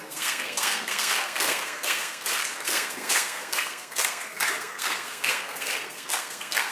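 A group of people clapping in unison in a steady rhythm, about two claps a second.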